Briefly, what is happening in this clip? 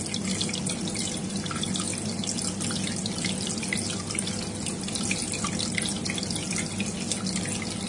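Reef aquarium water trickling and dripping steadily, thick with tiny splashes, over a steady low hum from the tank equipment.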